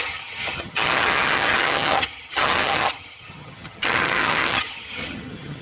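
Hitachi electric power tool run in repeated bursts of about a second, cutting away hardened concrete caked inside the steel drum of a concrete mixer, with a harsh mechanical rattle.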